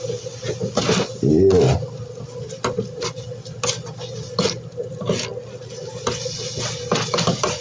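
Plastic spatulas stirring and scraping shredded beef on a flat-top grill: scattered light clicks and taps over a steady low hum.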